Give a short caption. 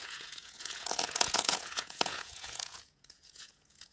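Bare fingers crushing and crumbling blocks of gym chalk and dyed chalk pieces, a dry, powdery crunching. It comes in bursts.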